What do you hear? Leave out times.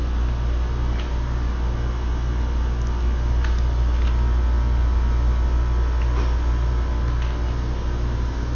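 Steady low machine-like rumble with a faint regular pulsing just above it, running unchanged throughout, with a few faint ticks.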